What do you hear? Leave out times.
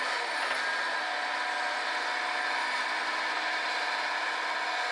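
Cat 523B tracked feller buncher's diesel engine and hydraulics running steadily as the boom moves the felling head.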